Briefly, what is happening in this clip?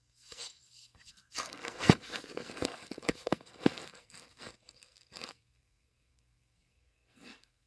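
Handling noise inside a fabric tool bag.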